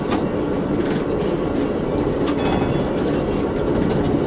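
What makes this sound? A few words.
tram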